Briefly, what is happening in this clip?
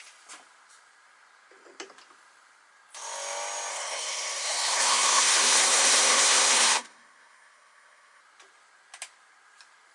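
Cheap cordless drill driving a lathe cross-slide screw through a slip-on coupling as a power feed.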